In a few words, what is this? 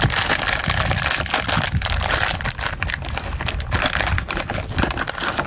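plastic packet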